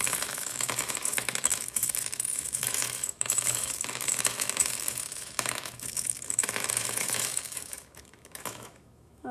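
Small plastic pieces of a magnetic 4x4 speed cube clicking and clattering rapidly as the cube is pulled apart by hand and the pieces are dropped onto a wooden table. The clatter stops about eight seconds in, and a brief voice sound follows near the end.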